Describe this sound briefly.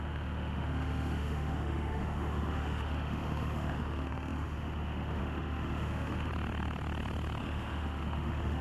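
Bombardier CRJ regional jet's rear-mounted turbofans running with a steady rushing whoosh as it rolls on the runway.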